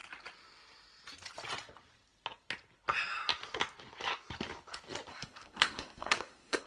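A plastic water bottle crinkling and crackling as it is handled after drinking, with mouth sounds of chewing and swallowing: an irregular run of short clicks and crackles, densest in the second half.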